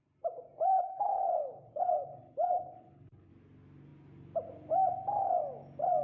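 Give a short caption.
Spotted dove cooing.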